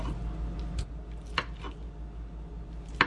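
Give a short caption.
Kitchen knife slicing a block of acorn jelly (dotorimuk) on a wooden cutting board.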